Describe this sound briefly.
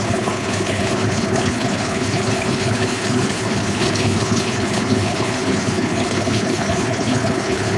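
Steady rushing, bubbling noise of soup boiling hard in a glass pot on a gas stove, over a steady low hum.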